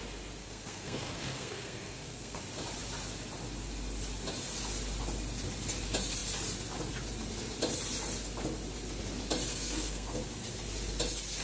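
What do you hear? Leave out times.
Automatic rotary zipper-pouch packing machine running over a low steady hum.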